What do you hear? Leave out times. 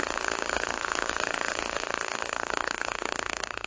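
Miniature horizontal two-cylinder model engine running at a fast, steady rapid putter.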